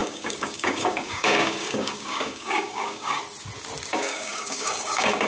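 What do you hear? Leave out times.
Metal spatula scraping and knocking against a frying pan as a dosa is loosened and turned.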